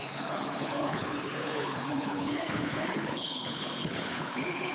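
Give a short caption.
Basketballs bouncing on a hardwood gym floor, with indistinct voices, echoing in a large gym.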